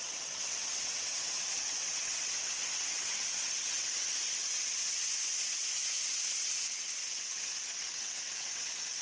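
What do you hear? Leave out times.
Small waterfall pouring down a rock face: a steady rush of falling water.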